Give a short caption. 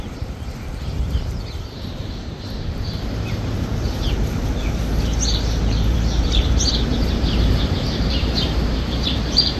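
Wind rumbling on the microphone, with small birds chirping in short, scattered high notes.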